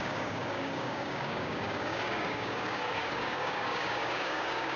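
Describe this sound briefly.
A pack of dirt-track modified race cars racing, several V8 engines running at once and rising and falling in pitch as the cars rev through the turns and pass by.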